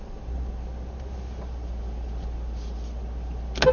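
Mercedes-AMG E63 S twin-turbo V8 idling at a standstill, a steady low drone heard inside the cabin.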